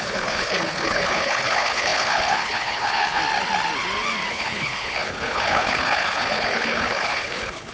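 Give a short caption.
Radio-controlled scale model truck's electric drive whining under load.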